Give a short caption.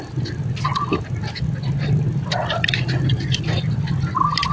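Thin steel wire being threaded and wound around a bundle of metal umbrella ribs, with small clicks and ticks of wire on metal over a low steady hum. Short animal calls sound in the background several times.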